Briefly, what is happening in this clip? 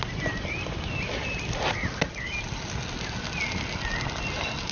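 Small birds chirping.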